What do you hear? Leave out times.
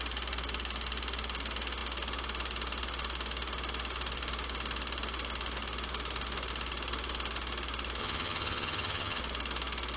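Film projector running steadily, a continuous mechanical whirr and clatter over a low hum, as silent 8mm home-movie film is played back for transfer.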